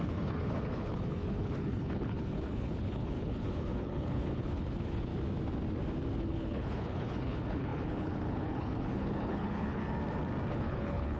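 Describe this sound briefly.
Aprilia RSV4's V4 engine running under way, with a steady rush of wind and road noise.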